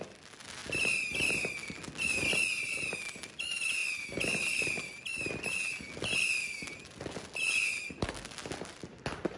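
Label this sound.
firework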